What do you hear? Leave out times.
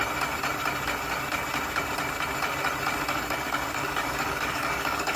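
Vertical milling machine with a face mill taking a steady roughing cut along a steel angle: a constant machine drone with the cutter's chatter and several steady tones.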